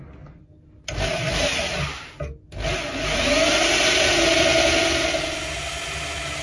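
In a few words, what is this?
drill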